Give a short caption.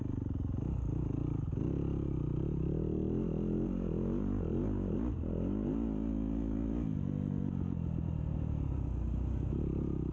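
Yamaha dirt bike engine being ridden hard, revving up and down continuously, its pitch rising and falling with the throttle and gear changes.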